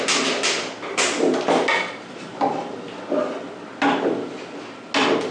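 Dry-erase marker writing on a whiteboard: a series of short scratchy strokes, roughly one a second, as formulas and lines are drawn.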